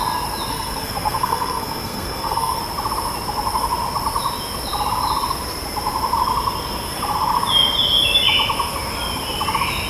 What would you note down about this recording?
Birds singing, Bird sounds, Zoom H2n MS+ XY